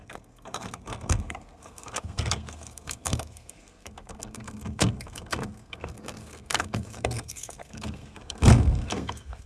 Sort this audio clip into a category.
Sound effects > Human sounds and actions